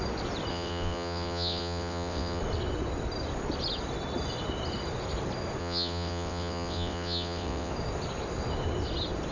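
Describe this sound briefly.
Tropical forest ambience.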